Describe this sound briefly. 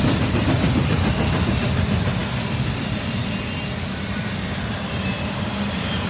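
CSX double-stack intermodal train rolling past.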